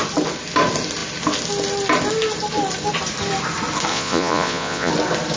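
Sliced garlic and shallots sizzling in hot oil in a black wok, stirred with a wooden spatula that scrapes and taps the pan, with sharp taps about a second and one and a half seconds in. The aromatics are being fried until fragrant as the seasoning base for a vegetable soup.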